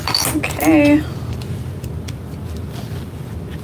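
A quick flurry of sharp clicks and taps as plastic templates and vinyl pieces are handled on a cutting mat. About a second in comes a short hummed "mm" in a woman's voice.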